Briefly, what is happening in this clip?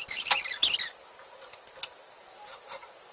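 Sped-up sound of hands braiding hair.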